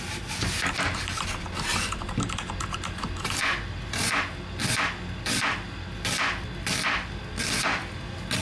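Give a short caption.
Kitchen knife chopping an onion on a wooden cutting board.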